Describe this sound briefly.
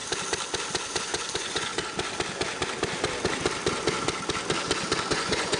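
Vintage single-cylinder stationary engines running, with a quick, even beat of firing strokes.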